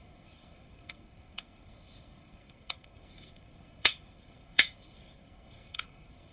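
Plastic snap-fit latches of a Seagate Central network drive's housing clicking into place as the cover is pressed shut: three light clicks, then two sharp, loud snaps less than a second apart, and one more click about a second later.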